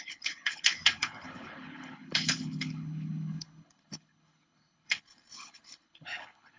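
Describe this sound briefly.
Metal spoon clinking and scraping against a stainless steel bowl while eating noodles, in short clusters of light clicks.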